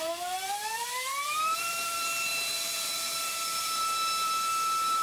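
Turnigy 2836 3200kV brushless EDF motor spinning a 4.1×4.1 propeller on a 4-cell battery: a loud whine that rises steeply in pitch for about two seconds as the motor spools up, then holds steady at high speed while it pulls about a kilogram of thrust.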